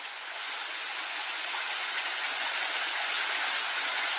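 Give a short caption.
Small mountain-stream cascade pouring over rock into a pool.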